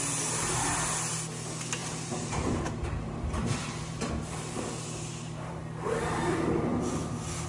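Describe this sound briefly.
Haas CNC vertical milling machine cutting a metal part with an end mill under flood coolant: a steady spindle whine made of several pitched tones.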